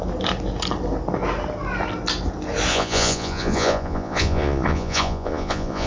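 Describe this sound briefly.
Close-miked eating sounds: a person chewing mouthfuls of curried rice and meat, with wet chewing and many short, sharp lip smacks and clicks throughout.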